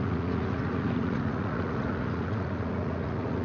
north beach, staten island
waves, cars, boats, planes